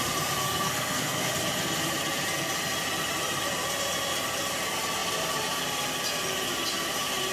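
Air spray gun spraying finish onto a carved wooden chair: a steady hiss of compressed air over a continuous mechanical drone.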